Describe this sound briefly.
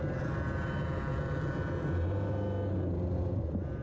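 Gas Go-Ped scooter's small two-stroke engine running under way, loud and close, its pitch rising and falling with the throttle.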